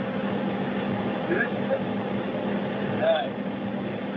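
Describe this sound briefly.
Steady hum and hiss of the space station module's cabin air-handling equipment.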